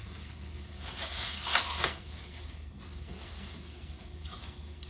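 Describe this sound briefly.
Rustling and crinkling of takeout food packaging being handled and opened, in several bursts.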